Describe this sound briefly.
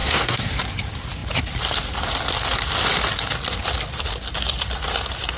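Dry fallen leaves crackling and rustling as hands move through the leaf litter to pick mushrooms, a loose run of irregular crackles with no steady rhythm.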